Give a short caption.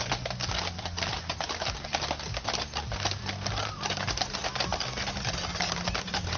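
Team of Clydesdale draft horses walking on asphalt, their shod hooves clip-clopping in a dense, continuous clatter of many overlapping strikes.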